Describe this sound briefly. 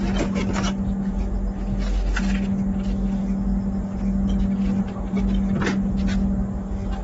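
Scattered sharp plastic clicks and knocks from the tape deck keys and cassette door of an old Polytron mini compo boombox being pressed and handled.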